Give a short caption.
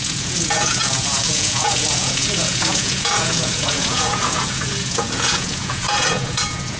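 A metal spatula scraping fried red onions out of a seasoned iron pan into a stainless steel tray.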